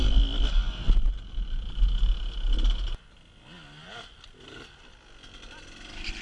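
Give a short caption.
Off-road dirt bike engines running and revving hard as the bikes climb over rocks and roots, heard through an on-bike camera with wind and rumble on the microphone.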